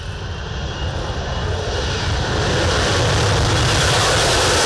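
F-35B jet engine at high thrust during a short takeoff run, getting steadily louder over the first three or four seconds and then holding loud.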